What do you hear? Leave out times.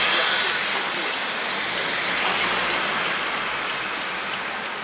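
A pickup truck passing close by, a steady rush of tyre and engine noise.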